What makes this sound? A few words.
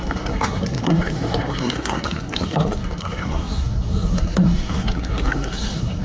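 kayak hull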